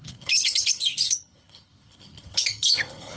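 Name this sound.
lovebird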